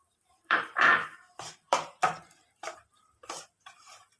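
A glass bowl knocked down on the counter about a second in, then a hand mixing thick batter and grated coconut in a plastic bowl: a string of short, uneven squelches and taps.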